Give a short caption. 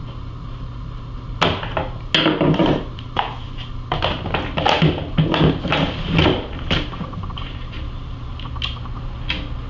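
Clicks, taps and knocks of an upright vacuum's plastic base and brush roll being handled and fitted back together.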